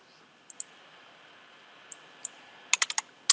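Computer keyboard and mouse clicks: a few single clicks spaced apart, then a quick run of keystrokes near the end.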